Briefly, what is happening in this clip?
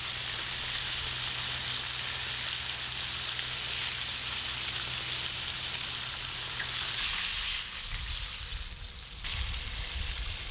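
Battered walleye chunks deep-frying in hot oil in a cast-iron skillet, a steady sizzle.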